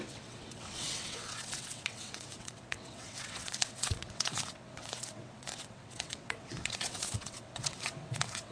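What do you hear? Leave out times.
Egg being beaten into creamed butter and sugar in a glass bowl.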